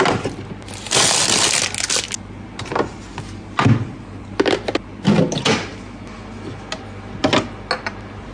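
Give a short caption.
Clear plastic containers and bins being handled, with repeated short knocks and clatters of plastic against plastic and shelves.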